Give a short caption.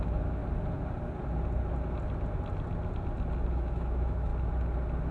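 Car engine and road rumble heard from inside the vehicle while driving, a steady low drone whose engine note shifts now and then.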